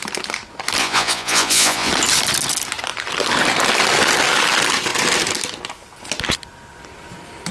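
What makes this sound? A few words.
plastic bag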